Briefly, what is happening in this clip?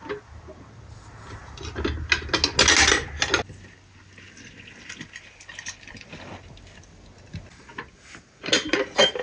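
Oranges being peeled by hand and squeezed in an aluminium hand-lever citrus press: scattered short clicks and clanks of metal, with juice dripping into a metal bowl.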